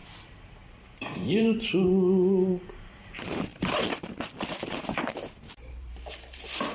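Cardboard gift box being opened by hand: the lid scraping free and paper rustling in short bursts. About one and a half seconds in, a man's voice gives a rising, then wavering sung note for about a second.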